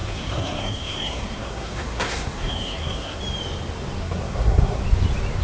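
A bird repeats a short, descending whistled call about once a second. About one and a half seconds in there is one sharp click, and near the end a low rumbling knock as the wooden outer cover of a beehive is lifted off and handled.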